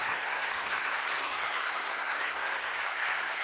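A large seated audience applauding steadily: dense, even hand-clapping at the close of a story.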